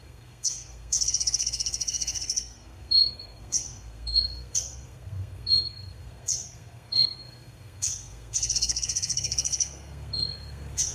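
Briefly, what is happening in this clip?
Male Van Hasselt's sunbird (the 'konin' of Indonesian bird-keepers) singing in its cage.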